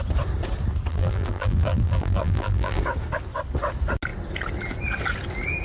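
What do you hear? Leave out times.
Running footfalls on a sandy path in a quick, even rhythm with heavy panting.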